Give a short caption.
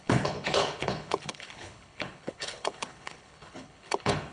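One-handed quick-release bar clamps clicking as they are squeezed tight, with a few knocks.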